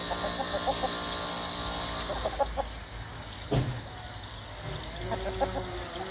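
Domestic hens clucking softly and making short calls while they peck at food, with low, repeated clucks in the last couple of seconds. A steady high hiss cuts off about two seconds in, and a single knock comes about a second later.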